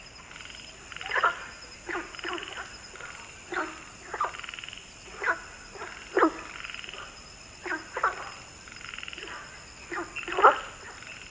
三角崙, 魚池鄉五城村, Taiwan - Frogs chirping
Ecological pool, In the pool, Frogs chirping, Bird sounds, Firefly habitat area
Zoom H2n MS+XY
Puli Township, 華龍巷164號, 19 April